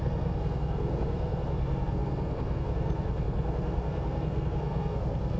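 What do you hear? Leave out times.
Semi truck's diesel engine and tyre and road noise heard inside the cab, a steady drone while cruising at highway speed.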